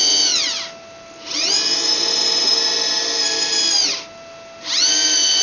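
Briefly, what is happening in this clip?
Motor drive of a model Caterpillar 789C haul truck whining as it raises and lowers the dump bed again and again.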